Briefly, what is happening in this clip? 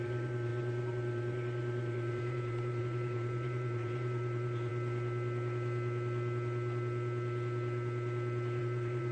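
A steady electrical hum made of several constant tones, strongest at the low end.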